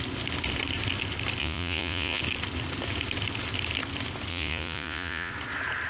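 Bicycle being ridden: a steady low rumble of wind and road noise with scattered sharp clicks and crackles.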